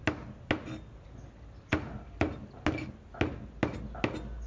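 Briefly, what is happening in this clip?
A meat cleaver chopping cooked meat on a wooden cutting board.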